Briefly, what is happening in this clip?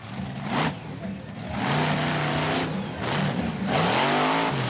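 Bigfoot monster truck's engine revving up and falling back over and over as the truck drives the dirt course, with several brief dips in loudness between runs of throttle.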